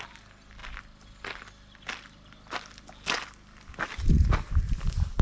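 Footsteps crunching on gravel, a little under two steps a second, growing louder as they approach. Near the end, loud rubbing and knocking as a hand handles the camera mounted on the model aeroplane.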